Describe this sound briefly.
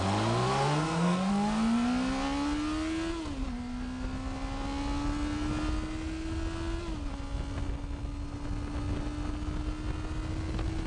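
Honda CBR600RR sport bike's inline-four engine, heard from the rider's seat.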